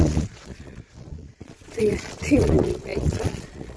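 Wind rumbling on the microphone while someone walks through fresh snow, with voices about halfway through.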